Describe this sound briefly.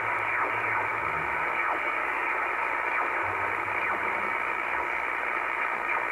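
Shortwave receiver in upper sideband hissing with band static as it is tuned across the 5 MHz band, with faint whistles of signals sliding past.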